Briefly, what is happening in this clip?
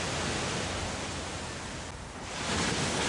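Ocean surf.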